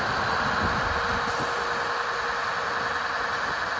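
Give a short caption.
Scania R164's 16-litre V8 diesel running steadily at low revs as the heavy truck and low-loader trailer roll slowly forward on gravel.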